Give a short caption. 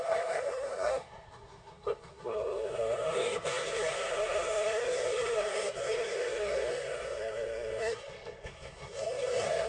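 Steam locomotive's chime whistle blowing a series of blasts, mostly long.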